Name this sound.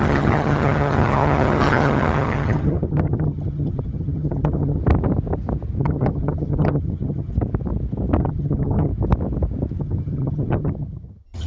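wind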